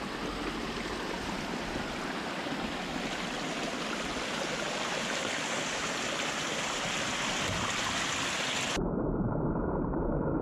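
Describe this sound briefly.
Rushing water of a forest stream and small waterfall, a steady noise that slowly grows louder.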